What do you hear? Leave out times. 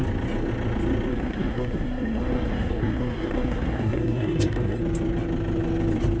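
Tractor diesel engine running just after start-up, heard from inside the cab.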